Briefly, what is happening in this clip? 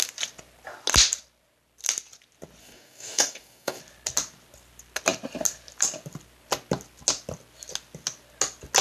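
Thick, slightly sticky slime being kneaded, folded and pressed by hand against a tabletop, giving an irregular run of sharp clicks and pops as air pockets in it burst.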